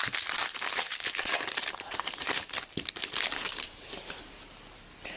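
A football card pack's wrapper being torn open and crinkled by hand, a dense run of crackles that stops about three and a half seconds in.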